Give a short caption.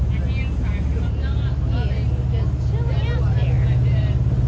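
Outboard engines of a motorboat running at steady speed: a constant low drone, with the rush of wind and water over it.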